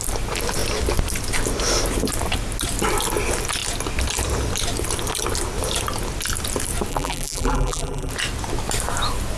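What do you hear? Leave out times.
A person eating: steady chewing and biting, with many short, sharp crunches and wet mouth clicks scattered throughout.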